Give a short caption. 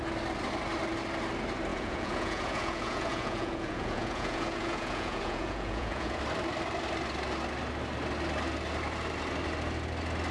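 Class 37 diesel locomotive's English Electric engine running with a steady drone and a thin high whine as the train pulls out slowly over the rails, with some clatter of wheels on the track.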